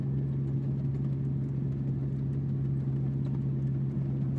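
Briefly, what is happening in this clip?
Engine of a ride-on miniature railway locomotive running at a steady, unchanging pitch as it hauls the passenger cars along the track.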